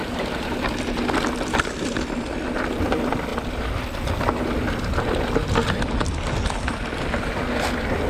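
Mountain bike ridden along a rough dirt trail: tyres rumbling over the ground, with frequent knocks and rattles from the bike as it hits bumps.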